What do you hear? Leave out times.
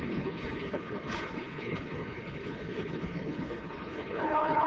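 Indian Railways MEMU electric train passing close by with a steady rumble of wheels on the track.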